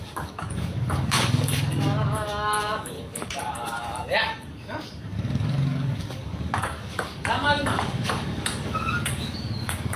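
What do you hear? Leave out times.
Table tennis rallies: the ball clicking sharply off paddles and the table in quick runs of hits, with people talking nearby.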